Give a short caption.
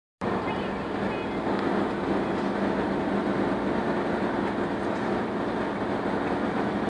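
Steady engine and tyre drone inside a car's cabin while it cruises along a highway, with a low hum that holds one pitch.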